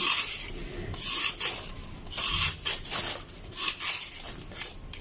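Raw carrot being peeled with a metal kitchen blade: repeated rasping scrapes, about one a second.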